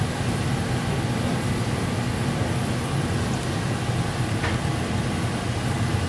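Steady low rumble with hiss underneath: background room noise on a poor-quality recording, with no speech.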